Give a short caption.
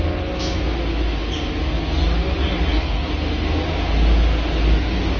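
Inside a Volvo B8RLE single-deck bus on the move: a steady low diesel engine and road rumble with a whine that wavers up and down in pitch.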